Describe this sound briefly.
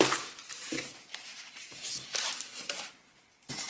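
Cardboard boxes and packaging being handled and opened by hand.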